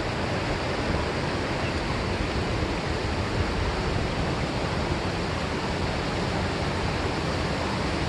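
Steady, even rush of a mountain stream running high and fast after weeks of rain, with no separate events standing out.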